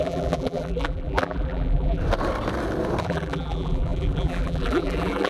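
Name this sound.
skateboard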